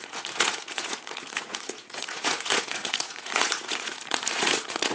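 Cellophane wrapping and small plastic bags of diamond-painting drills crinkling as they are handled and unwrapped, in continuous irregular crackles.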